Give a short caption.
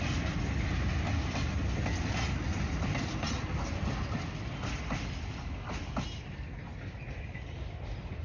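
Freight train of phosphate hopper wagons rolling past, the wheels clattering over the rail joints in a steady clickety-clack.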